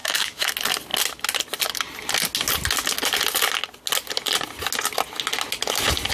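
Crinkling and rustling of a thin metallised anti-static plastic bag being handled and unwrapped by hand, with many quick irregular crackles and a brief pause about four seconds in.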